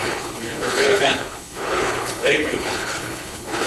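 A pause in loud speech: two short, faint voice sounds, about a second in and again about two and a half seconds in, over quiet room tone.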